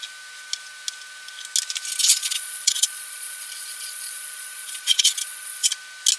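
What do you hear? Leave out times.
Small plastic and metal parts being handled on a workbench: scattered light clicks and taps.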